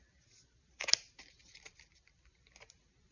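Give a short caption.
Large scissors snipping through a small piece of paper: a few separate short cuts with paper rustling between them.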